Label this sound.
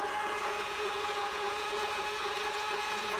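immersion blender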